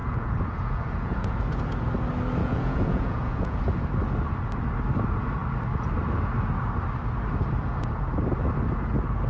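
Steady wind and road noise from an open-top convertible driving at highway speed.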